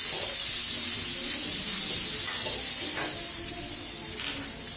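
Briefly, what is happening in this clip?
Pounded coriander root, pepper and garlic paste sizzling in hot oil in a wok while a metal spatula stirs it, scraping and knocking against the pan now and then.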